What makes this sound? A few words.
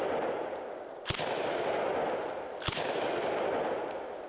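shotgun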